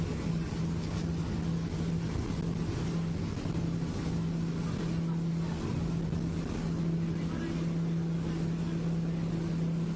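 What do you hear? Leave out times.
Engine running at a steady, constant speed: a loud, unbroken drone that holds one pitch, with the rush of motion noise beneath it.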